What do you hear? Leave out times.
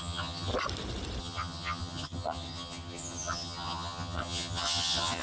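Domestic ducks calling now and then while being fed, over a steady low background.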